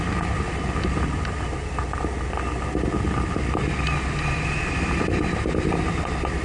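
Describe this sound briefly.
Wind rushing steadily over an action camera's microphone from a paraglider's airspeed in flight. Several sharp knocks on the camera break through it.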